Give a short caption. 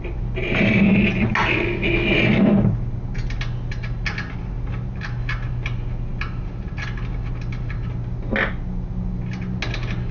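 Sheet-metal heater cover and scroll housing of a bath fan being handled and screwed together with a hand nut driver: scattered light metallic clicks and taps.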